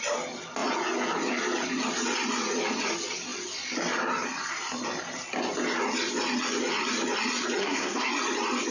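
Metal spoon stirring and scraping a thick, crumbly paneer mixture around a nonstick frying pan, in continuous strokes with a sharp click about half a second in.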